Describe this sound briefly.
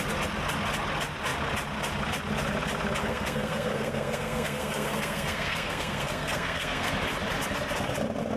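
Steam traction engines chuffing as they drive past, a quick, even train of exhaust beats with steam hiss.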